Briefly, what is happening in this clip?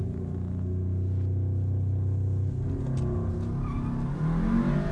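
Tuned turbocharged four-cylinder engine of a Volkswagen Golf SportWagen, heard from inside the cabin, accelerating hard under boost: its pitch climbs with the revs and drops back at the gear changes of the DSG gearbox.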